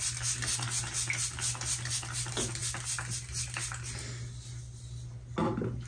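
Makeup setting spray misted onto the face, the pump worked rapidly in about five short hissing sprays a second that fade out after about four seconds. A brief louder sound comes near the end.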